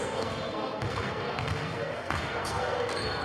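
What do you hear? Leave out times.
Basketball game sounds in a reverberant gymnasium: a ball bouncing on the hardwood court and players' voices calling out.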